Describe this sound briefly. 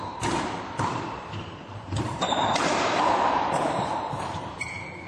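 Racquetball rally.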